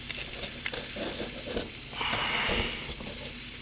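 Packing tape being peeled and torn off a cardboard box: light handling rustles and taps on the cardboard, then a ripping rasp of tape about two seconds in.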